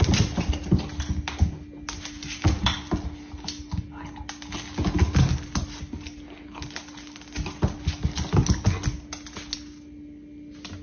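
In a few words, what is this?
dog claws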